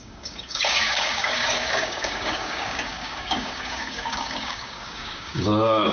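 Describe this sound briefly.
Kombucha poured from a large glass jar into a part-filled measuring pitcher.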